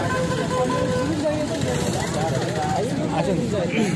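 Men's voices talking over street traffic noise, with a vehicle horn held on one steady note that stops a little over a second in.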